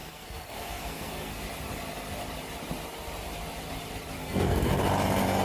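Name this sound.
chainsaw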